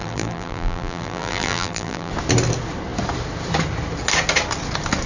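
Plastic shrink wrap being worked off a trading-card box: faint rustling with a few sharp crinkles, the sharpest about four seconds in.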